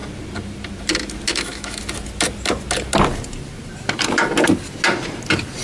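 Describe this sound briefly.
Ratchet wrench clicking as a battery cable terminal is tightened.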